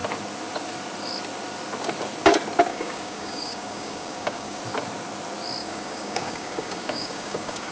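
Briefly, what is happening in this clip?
Evening insect chirps in the bush.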